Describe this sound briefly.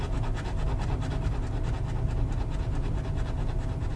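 TOZ Penkala Mirna fountain pen with a medium nib scratching across paper in quick, repeated hatching strokes as it fills in an ink swatch.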